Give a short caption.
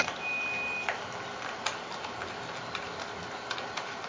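Young North American porcupine chewing raw vegetables and leafy greens: quick, irregular crunching clicks.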